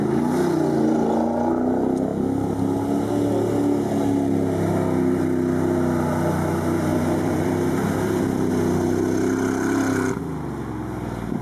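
Chevrolet K5 Blazer's V8 engine pulling through a shallow river crossing under steady throttle, its revs wavering at first and then held, with water splashing around the tyres. About ten seconds in it gives way abruptly to a quieter engine idling.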